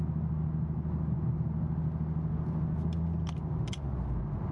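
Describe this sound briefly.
Nissan 370Z's 3.7-litre V6 through a Fast Intentions exhaust with 18-inch carbon-fibre resonators and non-resonated high-flow cats, heard inside the cabin with the windows up. The car is cruising at around 2,000 rpm.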